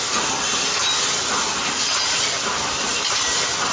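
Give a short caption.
Full-automatic wire mesh panel welding machine running.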